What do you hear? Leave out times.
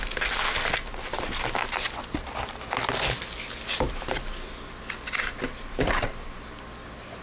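Clear plastic film on a takeout pasta bowl crinkling and crackling irregularly as hands handle it and peel it off.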